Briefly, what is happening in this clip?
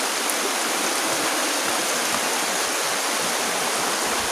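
Shallow, rocky river running over stones: a steady hiss of water, with a few faint, sharp ticks.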